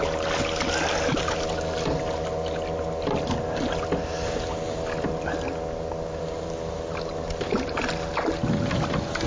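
A few light knocks and small water splashes as a trout is handled in a wooden landing net at the side of a boat. Under them runs a faint steady hum.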